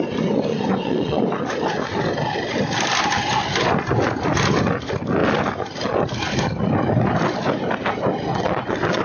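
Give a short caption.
A vehicle travelling over a rough dirt road, heard from on board: engine running under constant rattling, scraping and small knocks.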